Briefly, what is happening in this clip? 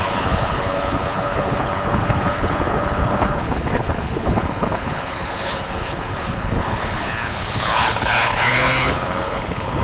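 Small two-stroke moped engines running at speed, with heavy wind rumble on the microphone.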